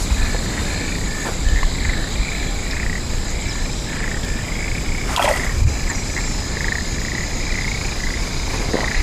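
Wetland ambience: a chorus of frogs giving short repeated notes, about two to three a second, over a steady high insect hum. About five and a half seconds in, a single call sweeps quickly downward.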